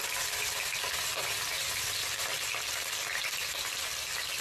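Sliced onion sizzling in hot oil and ghee in a kadai: a steady frying hiss full of small crackles, easing slightly toward the end.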